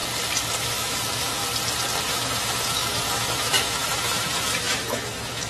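Marsala wine sauce with mushrooms simmering in a cast-iron skillet: a faint, steady sizzle, with a few light clicks in the second half.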